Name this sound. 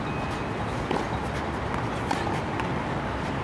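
tennis racket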